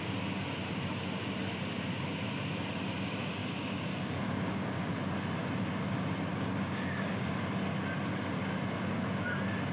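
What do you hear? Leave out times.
FY-300 pneumatic down-the-hole water-well drilling rig running as it drills: a steady, loud rush of air over a low engine hum as compressed air blows cuttings and dust out of the borehole.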